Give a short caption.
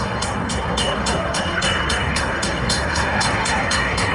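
Diesel-hauled freight train approaching, its engine rumble and wheel noise building steadily.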